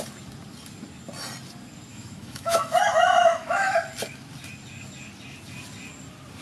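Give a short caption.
Cleaver chopping through leafy green vegetable stalks onto a wooden chopping board.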